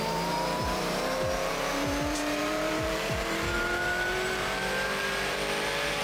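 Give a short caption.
Holden Commodore ute's engine on a chassis dyno run.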